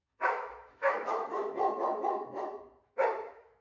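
German Shepherd barking at someone at the front door: one bark, then a quick run of barks, then one more near the end.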